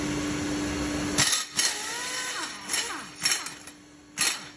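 A steady mechanical hum that stops abruptly about one and a half seconds in, followed by five short bursts from a pneumatic impact wrench spinning the nut down the threaded rod of a sleeve puller, pressing a cylinder repair sleeve into the block.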